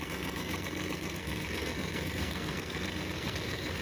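Sonalika DI 750 tractor's diesel engine running steadily while its hydraulics raise the tipping trolley's bed.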